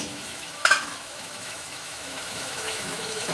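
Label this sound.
frying food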